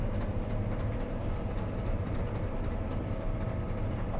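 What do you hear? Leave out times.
John Deere T670i tracked combine harvester running under load while threshing grain corn, heard from inside the cab: a steady low drone with a faint steady whine above it.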